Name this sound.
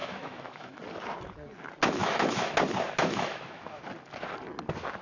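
rifle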